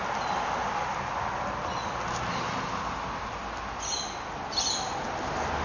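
Steady outdoor background noise with two short, high bird chirps a little past the middle.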